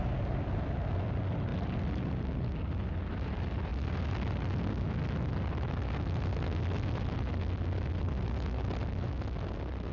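Ariane 5 rocket lifting off: the steady, deep noise of its engines and solid boosters at launch, easing off near the end.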